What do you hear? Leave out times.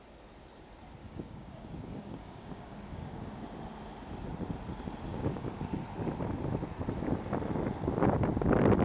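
Road traffic and buses passing in the street, growing louder.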